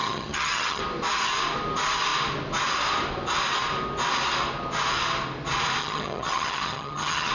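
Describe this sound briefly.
Pushback tug's broadband reversing alarm.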